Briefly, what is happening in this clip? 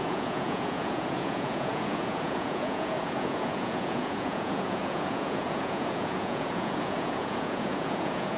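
Steady rush of water cascading down a rocky waterfall.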